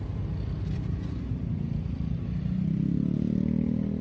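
Steady road traffic rumble, with a motorcycle engine growing louder past the roadside in the second half.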